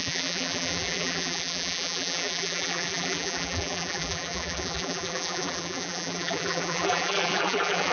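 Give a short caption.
Sea surf: waves rushing in and breaking, the wash swelling and ebbing several times.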